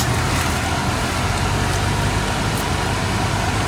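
Steady low road and engine rumble inside a car's cabin, driving on a dirt road, with a brief knock just after the start.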